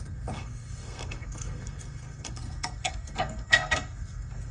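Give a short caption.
Metal clinks and knocks from a brake caliper being refitted over new pads.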